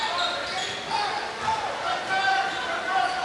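A basketball being dribbled on a hardwood gym floor, a few scattered bounces, over the steady chatter of the crowd in the gym.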